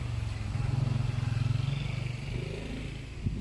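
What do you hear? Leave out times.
A motor vehicle's engine passing on the road.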